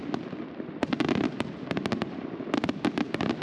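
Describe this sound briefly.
Aerial firework shells bursting in a dense, rapid barrage of bangs and crackling.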